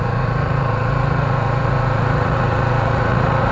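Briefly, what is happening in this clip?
Honda GX-series single-cylinder petrol engine running steadily on a generator.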